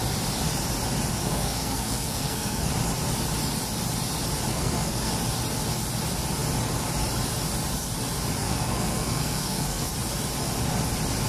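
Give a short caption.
Compressed air hissing steadily from a gravity-feed paint spray gun as it atomises paint onto a car door, with a steady low hum underneath.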